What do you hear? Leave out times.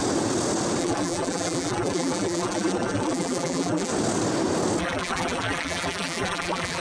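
Steady rush of a shallow river riffle flowing fast over stones.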